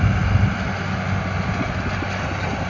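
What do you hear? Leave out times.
John Deere tractor's engine running steadily under load while bush hogging, with the rotary cutter's rushing noise over the engine hum.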